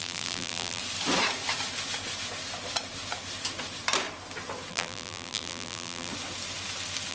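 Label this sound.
frying food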